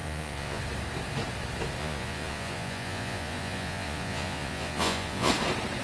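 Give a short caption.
A State Railway of Thailand diesel railcar train pulls slowly into the platform. Its engine rumbles low and grows louder as it comes alongside.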